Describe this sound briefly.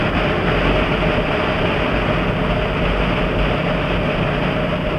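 Yamaha MT-07's 689 cc parallel-twin engine breathing through an aftermarket Jeskap GP carbon exhaust, running steadily at highway cruising speed with a steady rush of wind.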